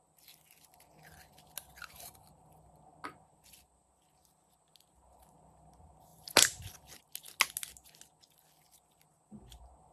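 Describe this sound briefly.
Hands working glossy glitter slime and plastic slime cups: scattered sharp clicks and crackles in clusters, with quieter sticky crackling between.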